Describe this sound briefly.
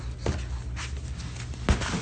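Picture-book pages turned and the book handled: soft paper rustles and light taps.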